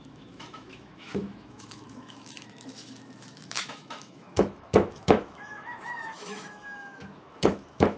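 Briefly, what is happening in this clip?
A heavy knife knocking sharply on a wooden chopping board as garlic is crushed and chopped, in scattered strokes.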